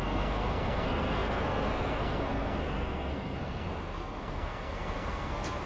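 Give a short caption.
DAF XF truck's diesel engine and running noise as the truck drives slowly, heard from a camera mounted outside the cab.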